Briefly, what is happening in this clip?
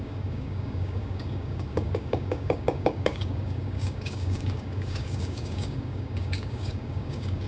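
Edge of a small plastic dish scraped back and forth over carpet, working baking soda into the pile.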